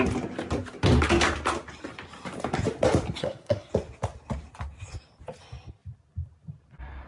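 Hurried footsteps in soft shoes on a tiled floor: a string of uneven thumps and scuffs with knocks from the handheld camera, dying away about five and a half seconds in.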